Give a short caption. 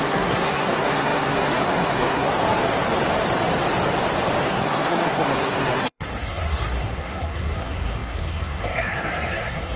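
Floodwater rushing and churning across a flooded station concourse: a loud, steady rush of water.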